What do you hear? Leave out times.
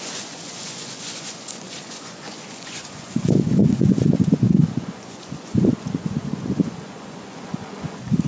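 Dry grass tinder bundle rustling as it is handled close to the microphone.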